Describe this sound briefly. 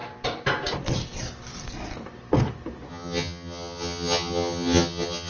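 Irregular clinks, knocks and rubbing from hands-on work on a steel bumper and the vehicle body.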